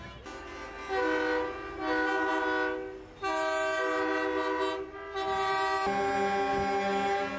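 Semi-truck air horns sounding a multi-note chord, like a train horn, in several long blasts with short breaks between them. A lower-pitched horn takes over near the end.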